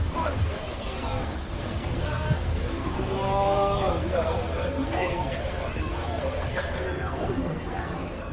A walk along Brighton Pier April 26th 2008 3pm.